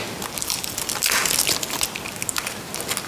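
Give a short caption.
Clear plastic shrink-wrap being slit with a blade and peeled off a small plastic case.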